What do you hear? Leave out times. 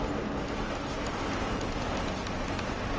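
Motorcycle riding along a road at speed: the engine running under way, mixed with steady wind and road noise on a helmet-mounted microphone.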